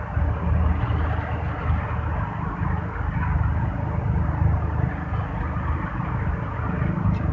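Steady low outdoor background rumble, strongest in the bass and slowly rising and falling, with no distinct events.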